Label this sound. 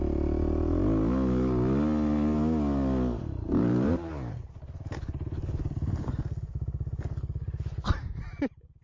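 engine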